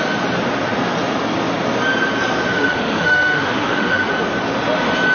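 Amada TECHSTER A3 surface grinder running: a loud, steady mechanical noise with a thin high whine that drops out briefly near the start and comes back about one and a half seconds in.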